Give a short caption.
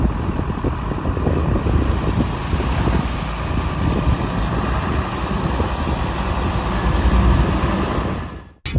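The diesel engine of a John Deere 6620 combine is running, puffing black exhaust, while the machine sits on a steep lean with a broken axle and is being started to see whether it still makes oil pressure.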